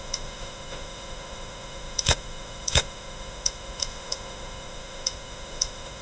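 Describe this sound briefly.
Computer mouse clicking while editing on screen.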